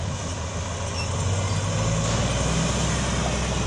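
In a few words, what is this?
motor grader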